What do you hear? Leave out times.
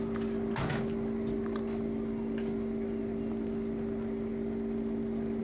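A steady, even machine hum.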